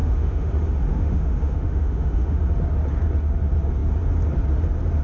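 Datsun 240Z under way, heard from inside the cabin: a steady, loud, low rumble of engine and road noise while cruising.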